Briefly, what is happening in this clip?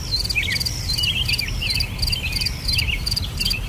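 Forest ambience.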